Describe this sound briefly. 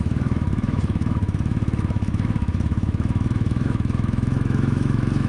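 Motorcycle engine running steadily under load, climbing a loose gravel track.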